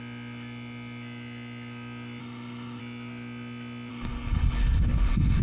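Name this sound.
electrical hum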